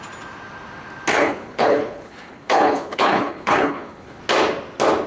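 Seven sharp, ringing knocks, each dying away over about half a second, coming about half a second apart in groups of two, three and two.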